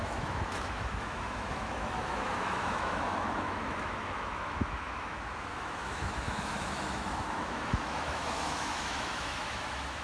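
Road traffic: cars driving past and around a roundabout, a steady hiss of tyres and engines that slowly swells and fades. There are a couple of brief clicks, about 5 and 8 seconds in.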